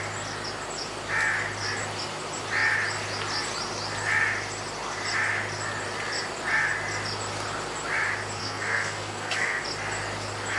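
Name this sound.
animal call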